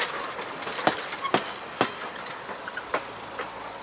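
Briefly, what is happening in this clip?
Steel wheels of passing railroad passenger coaches clicking over the rail joints, the clicks often in pairs, over a steady rolling rumble.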